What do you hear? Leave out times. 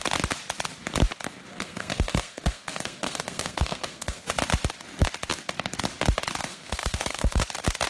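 Ground fountain fireworks spraying sparks: a steady hiss with a dense, irregular stream of sharp crackling pops.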